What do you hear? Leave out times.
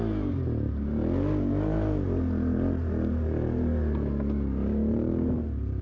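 ATV engine running and revving, its pitch rising and falling repeatedly.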